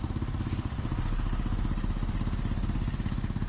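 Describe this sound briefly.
Small engine of a homemade motorbike running as the bike rides along, with a rapid, even firing throughout.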